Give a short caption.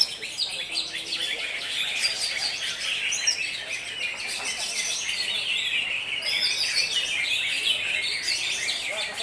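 Cucak hijau (greater green leafbirds) singing in competition, many birds at once: a dense, unbroken chatter of high chirps, whistles and fast trills.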